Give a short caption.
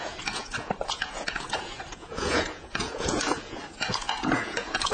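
People eating noodles close to the microphone: loud slurping of wide buckwheat noodle sheets, with chewing and lip-smacking in many short, irregular bursts.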